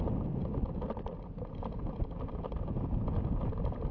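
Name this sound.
wind noise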